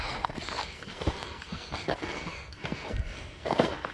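Footsteps on a rocky, gravelly trail: irregular knocks and scuffs, with clothing rubbing against the phone's microphone. The loudest thump comes a little past three seconds in.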